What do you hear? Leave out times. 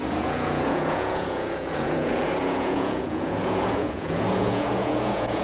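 BriSCA Formula 1 stock car engine revving hard as the car laps the oval on its time trial, its pitch rising and falling with each burst of throttle.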